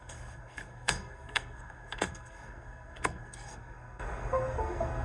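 Several light clicks and taps as a USB plug is fitted into a laptop's side port. Near the end comes the Windows device-connect chime, a short run of faint tones, which signals that the laptop has recognized the FAST Nano pinball controller board over USB.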